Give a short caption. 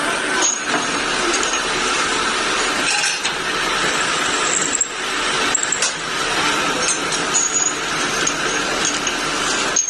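Metal lathe running.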